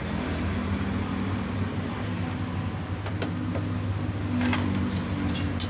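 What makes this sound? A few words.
metal clinking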